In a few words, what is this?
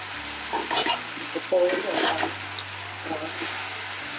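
stir-fry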